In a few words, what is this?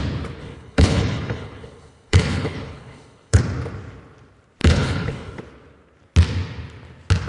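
basketball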